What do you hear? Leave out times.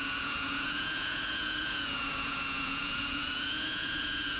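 6S FPV quadcopter's brushless motors and propellers whining steadily, up close.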